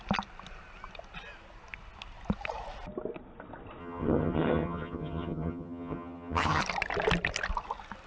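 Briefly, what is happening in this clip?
Wave-pool water sloshing and splashing around a waterproof action camera at the surface, in irregular gushes.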